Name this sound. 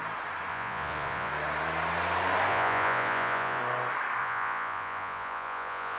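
car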